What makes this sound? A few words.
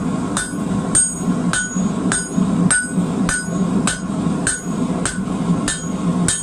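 hammer on anvil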